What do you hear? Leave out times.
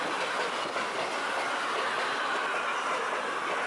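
Freight train of double-deck car-transporter wagons passing close at speed.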